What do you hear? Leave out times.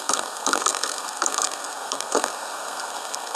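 Tits at a bird feeder pecking at seeds and shifting about on the wood close to the microphone.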